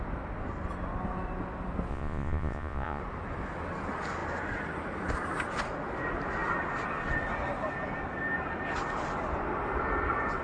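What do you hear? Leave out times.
Steady outdoor background noise with indistinct voices, a hum of vehicles and wind rather than any single clear event.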